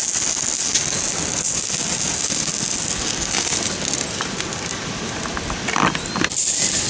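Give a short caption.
Meat roasting over hot wood embers: fat sizzling and the fire crackling.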